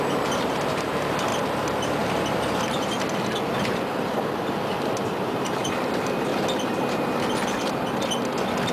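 Scania CN94UA OmniCity articulated bus driving, heard from inside the cabin: a steady engine drone and road noise, with light ticks and rattles from the interior fittings.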